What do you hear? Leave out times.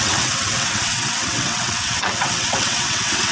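Bulldozer's diesel engine running, with a hissy mechanical noise.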